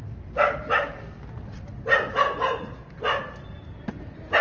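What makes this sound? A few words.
dog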